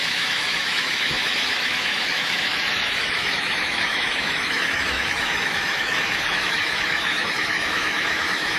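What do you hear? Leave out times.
Sawmill band saw ripping lengthwise through a large log: a loud, unbroken hissing noise of the blade cutting the wood.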